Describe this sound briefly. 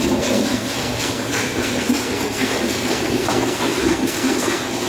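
Toasted peanuts being tipped and scraped out of a rice cooker's inner pot.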